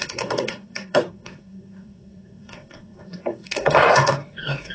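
Small clicks, taps and rustles of hands working a magnet into a toy's plastic battery door on a wooden table, with a louder rustling scrape about four seconds in. Two short falling squeaks near the end.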